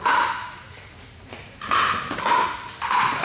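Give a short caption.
Pickleball paddles hitting a hollow plastic ball in a rally.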